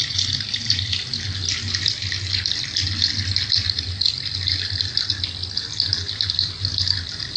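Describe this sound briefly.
Water from a floating-tap fountain pouring in a steady stream and splashing onto wet pebbles in a basin, with a low steady hum underneath.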